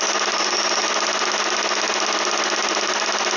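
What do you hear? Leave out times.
Film projector running a reel of home movie film: a steady mechanical whir with a constant hum that does not change.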